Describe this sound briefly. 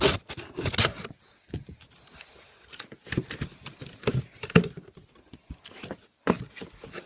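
Packing tape on a cardboard shipping box being slit with a scissors blade and torn, with cardboard flaps scraping and rustling as the box is pulled open. It comes in irregular bursts with short pauses between.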